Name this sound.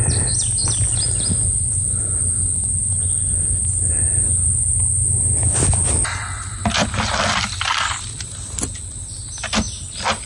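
footsteps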